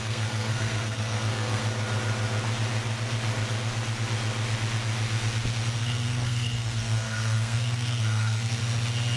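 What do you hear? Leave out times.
Quadcopter's electric motors and propellers buzzing steadily in flight, heard loud and close from the camera on the quad itself.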